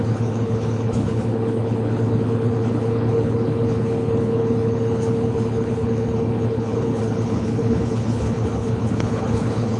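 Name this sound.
transit vehicle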